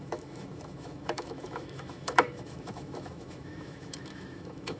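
Light, scattered metal clicks and taps as a nut and washer are worked by hand onto the exhaust-shield bolt of a 1976 Yamaha GS340 snowmobile engine. The sharpest click comes about two and a half seconds in.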